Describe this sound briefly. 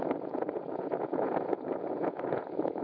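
Wind blowing over the microphone: a rough, uneven rushing with scattered crackles and clicks.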